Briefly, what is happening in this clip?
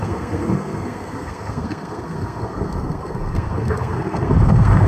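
Scuba exhalation bubbles heard underwater.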